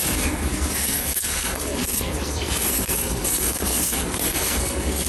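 Light clicks and rustles of freshly picked Nanking cherries rolling and shifting in a woven bamboo basket as it is tilted, a few sharp ticks standing out over a steady low rumble.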